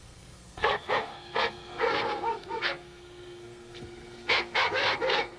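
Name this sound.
dog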